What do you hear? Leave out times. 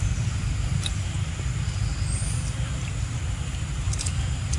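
Steady low outdoor rumble, with four faint short high chirps spread across it and a few sharp ticks.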